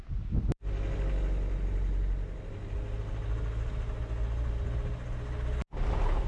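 Wind buffeting the microphone in gusts, broken by two abrupt cuts; between the cuts a steadier low rumble with a faint hum runs for about five seconds.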